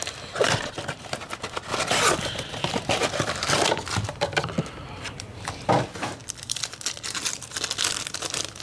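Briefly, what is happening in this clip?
A 2024 Topps Chrome baseball blaster box being opened and its foil card pack torn open and crinkled by hand.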